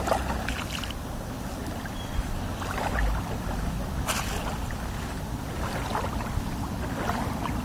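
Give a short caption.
Small lake waves lapping at the shoreline, with a few soft, short splashes, over a steady low wind rumble on the microphone.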